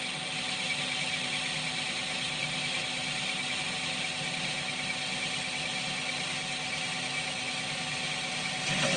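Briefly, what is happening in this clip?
Celtic 14 metal lathe taking a roughing cut: the spindle runs while the turning tool cuts the spinning bar, giving a steady high squealing hiss of cutting over the machine's running hum.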